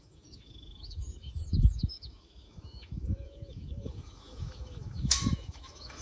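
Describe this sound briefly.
Small songbirds singing over a reedbed, with rapid series of high chirps and trills.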